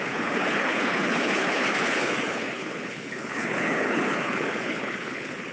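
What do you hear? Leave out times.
Ocean surf: waves rolling in and breaking.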